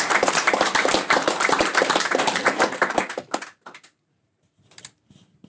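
A small audience applauding, many separate claps at once, dying away about three and a half seconds in. A few faint knocks follow.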